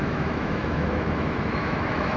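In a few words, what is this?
jet airliner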